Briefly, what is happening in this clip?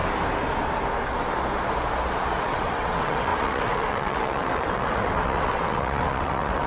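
City street traffic: a steady wash of passing cars and other vehicles.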